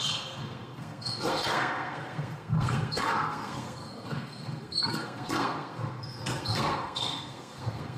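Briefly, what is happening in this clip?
Squash rally.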